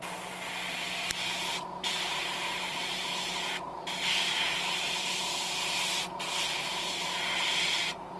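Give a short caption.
Airbrush spraying a thin top coat of paint onto a crankbait lure: an air hiss broken by many short pauses as the trigger is let off between passes. A steady low hum runs underneath.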